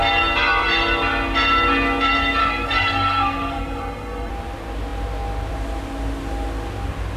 Soundscapes > Urban
Celebratory Greek Orthodox church bells are ringing at a slow pace. Some phasing is audible due to distance and weather conditions.